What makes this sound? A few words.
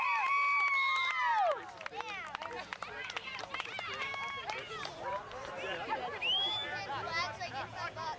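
crowd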